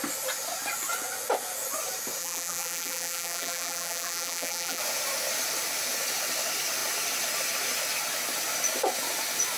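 Steady hiss with a couple of short sharp knocks, one about one and a half seconds in and one near the end, and a few faint ticks.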